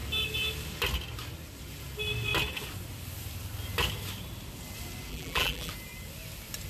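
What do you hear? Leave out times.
Metal spatula scraping and clanking against a large iron wok as noodles are stir-fried and tossed, with light sizzling.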